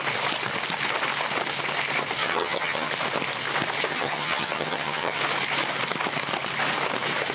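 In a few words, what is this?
rain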